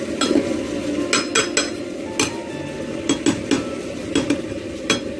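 Metal spoon stirring rice and vegetables in an aluminium pot, clinking against the pot about a dozen times at uneven intervals.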